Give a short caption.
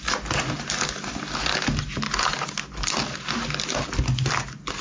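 Small plastic packets crinkling and rustling as hands pick them from a pile and drop them into a glass container. It is a dense, continuous run of crinkles.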